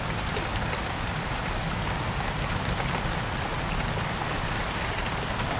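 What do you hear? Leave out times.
Steady rain falling, an even hiss with scattered sharper drop hits standing out now and then.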